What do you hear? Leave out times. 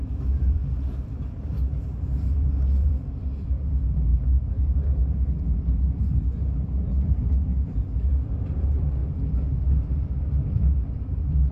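Steady low rumble of a passenger train running at speed, heard from inside the carriage, with a few faint clicks over it.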